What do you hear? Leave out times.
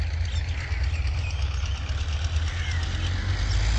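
Outdoor field ambience: wind rumbling on the microphone.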